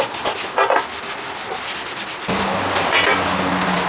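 Cloth rag rubbing over the sheet-metal wheel covers of a band saw, with a few sharp metal knocks as the covers are handled on the wooden bench. A low steady hum comes in about halfway through.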